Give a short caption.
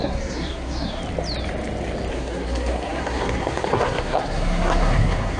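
Mountain bike rolling along a dirt trail: tyre noise and rumble with scattered knocks and rattles from the bike.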